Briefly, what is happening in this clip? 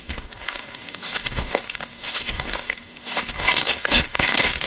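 Slime being squeezed, stretched and poked by hand in several short stretches: close-up wet crackling and clicking, with two brief quiet pauses between them.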